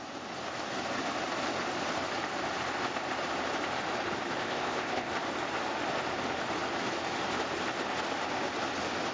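Tractor-driven KISAN maize sheller-dehusker running under load as cobs are fed through it, a loud, steady, dense rushing machine noise over the tractor engine. It fades in over about the first second.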